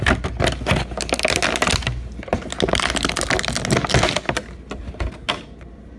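Clear plastic blister tray crackling and clicking as an action figure's axe and sword are pried out of it: a dense run of sharp crackles for about four seconds, then a couple of single clicks.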